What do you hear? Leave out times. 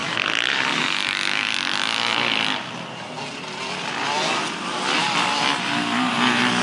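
Several motocross dirt bikes riding a track, their engines revving up and down with the throttle.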